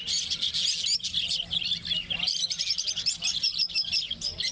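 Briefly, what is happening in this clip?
Many caged budgerigars chirping and chattering at once, a dense, continuous warbling.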